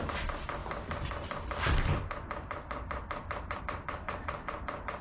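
Diesel air heater's fuel dosing pump ticking rapidly and evenly, about five clicks a second, while it is primed to draw fuel through the line to the heater. A single louder thump about two seconds in.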